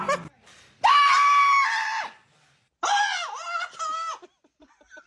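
High-pitched screaming: a loud noisy burst at the start, then after a short gap one long held scream, three shorter wavering ones, and a run of short choppy sounds near the end.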